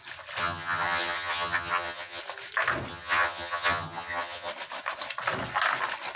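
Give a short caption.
Beans being washed by hand in a bowl of water: irregular sloshing and splashing as hands rub and stir them, with scattered knocks of beans against the bowl.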